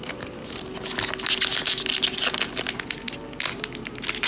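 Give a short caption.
Wrapper of a 2020-21 Upper Deck Series 2 hockey card pack being torn open and crinkled by hand.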